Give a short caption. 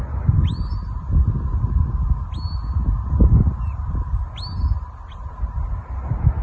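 Shepherd's whistle commands to a working sheepdog.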